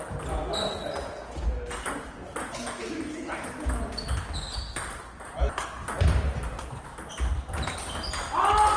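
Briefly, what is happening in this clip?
Table tennis rallies: the ball ticking sharply off the paddles and the table at irregular intervals, with voices chattering in the background of a large, echoing hall.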